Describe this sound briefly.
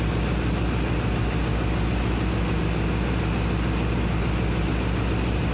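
Heavy engine of a sand-dredging pump running at a steady, unchanging drone, with the rush of water jetting into and churning the sand slurry.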